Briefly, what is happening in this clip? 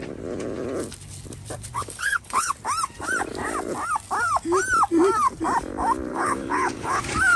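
Twelve-day-old Anatolian Shepherd puppies whining and squeaking, many short high calls in quick succession.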